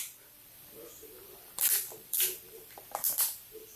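Short, faint crinkles of a small plastic candy wrapper handled in the fingers: about five separate clicks spread out, with quiet between them.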